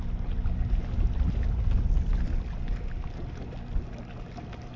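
Strong wind buffeting the microphone: a low, gusting rumble that eases a little about four seconds in.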